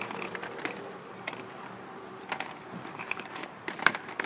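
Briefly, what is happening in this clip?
Inline skate wheels rolling and scraping on rough asphalt.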